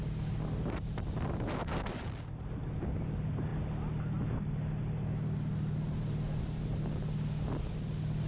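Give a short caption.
Wind buffeting the microphone and water rushing past an inflatable banana boat towed at speed through a motorboat's wake. Under it runs a steady low drone from the towing motorboat.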